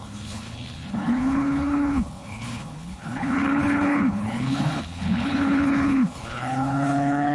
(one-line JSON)
{"title": "Vatteville-la-Rue, France - Cows", "date": "2016-07-23 08:10:00", "description": "Angry cows in a pasture. Cows are disgruntled because there's a lot of veals and we are very near.", "latitude": "49.52", "longitude": "0.69", "altitude": "3", "timezone": "Europe/Paris"}